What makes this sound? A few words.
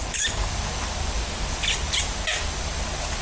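kitten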